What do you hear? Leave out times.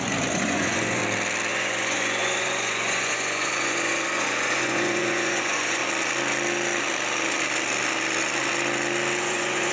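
Biturbo V8 dragster engine running loud.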